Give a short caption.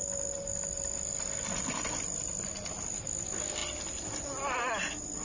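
Steady high-pitched chorus of insects shrilling without pause.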